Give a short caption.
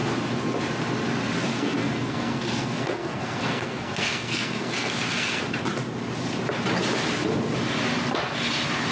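Bakery dough being cut, weighed and worked by hand on a wooden bench: repeated knocks, thuds and clatters from the dough, knife and balance scale, over a steady low hum, with background voices.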